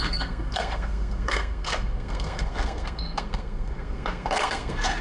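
Irregular small clicks and clinks of hands rummaging in the bus driver's slotted console tray, over a steady low hum.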